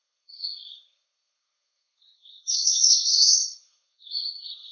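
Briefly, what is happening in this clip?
Eastern crowned warbler singing.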